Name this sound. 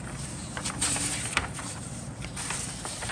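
paper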